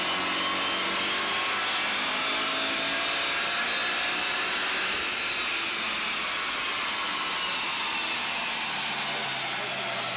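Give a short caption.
Mitsubishi Lancer Evolution VI RS's turbocharged inline-four run on a chassis dyno. The revs climb from idle.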